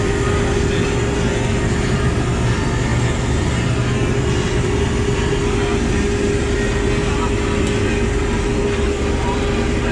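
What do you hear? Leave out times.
Case IH 5088 combine heard from inside its cab while harvesting soybeans: the engine and threshing machinery running in a steady, loud drone with a steady hum over it.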